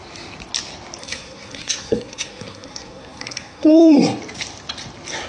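Mukbang eating sounds: wet clicks and crackles of meat and skin being torn by hand from a cooked pig's head and chewed. About three and a half seconds in comes a short, louder hum of the voice that falls in pitch.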